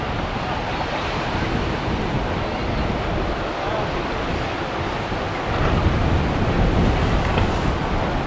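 Ocean waves washing and breaking, with wind buffeting the microphone; the low wind rumble grows stronger from about five and a half seconds in.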